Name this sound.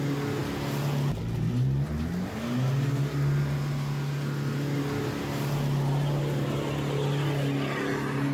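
car engine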